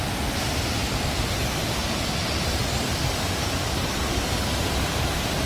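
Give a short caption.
Triberg waterfalls rushing steadily, an even wash of falling water.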